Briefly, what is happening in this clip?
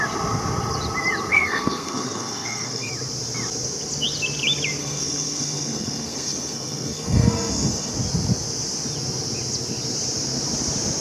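Insects buzzing steadily with short bird chirps now and then.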